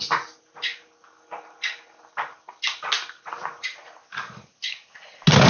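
A kitten scratching and pawing in cat litter: short scratchy rustles about twice a second. Near the end comes a single loud thump as a second kitten pounces in and lands.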